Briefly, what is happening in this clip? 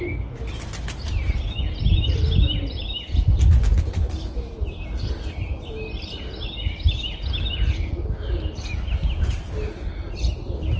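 Birds flapping their wings and chirping in quick twittering runs, over a steady low rumble.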